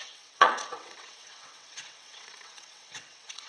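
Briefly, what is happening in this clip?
Small objects being handled on a wooden table.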